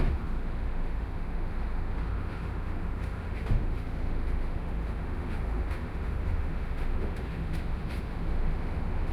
樂合里, Yuli Township - In front of the convenience store
In front of the convenience store, Tourists, Traffic Sound